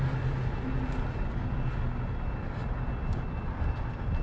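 Steady low engine rumble under outdoor street noise.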